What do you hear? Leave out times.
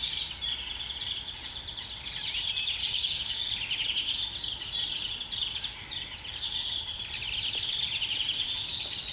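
Forest insect chorus.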